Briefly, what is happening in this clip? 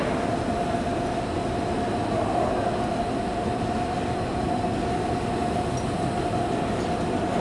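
Vintage subway cars at the platform, their equipment giving a steady tone under the train noise, with two loud bursts of air hissing.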